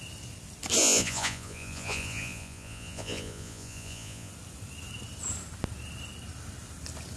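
Mostly quiet outdoor ambience. About a second in there is one short, loud, breathy burst of noise. After it come faint high chirps repeated at one pitch, and a single sharp click near the end.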